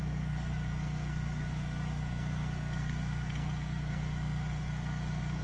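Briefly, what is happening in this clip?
Kubota M135GX tractor's diesel engine idling steadily, a constant low drone.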